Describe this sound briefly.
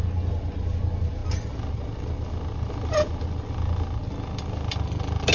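Morris Minor's engine running steadily with a low drone while the car drives slowly, heard from inside the cabin. A few short ticks sound over it.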